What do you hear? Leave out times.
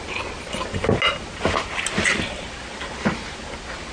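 Close-miked eating: chewing with scattered sharp clicks of a metal fork against a glass bowl and plate, a few louder clinks standing out.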